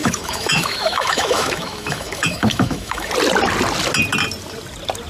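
Canoe paddling: the paddle dipping and pulling through the water in irregular strokes, with small splashes and a few sharp knocks.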